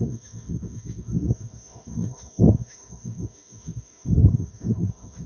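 A marker writing on a whiteboard, giving irregular low knocks and rubs stroke by stroke. Behind it runs a steady high-pitched cricket trill.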